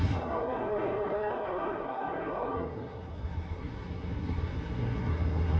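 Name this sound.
train horn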